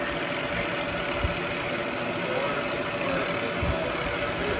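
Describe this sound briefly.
Old vertical milling machine running steadily with a steady whine, its burr cutter feeding into a wheel-stud hole in an axle flange and machining out the old threads.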